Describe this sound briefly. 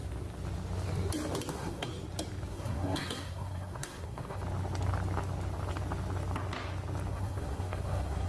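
Metal ladle stirring a boiling vegetable stew in a metal pot, with scattered clinks and scrapes against the pot. A steady low hum runs underneath.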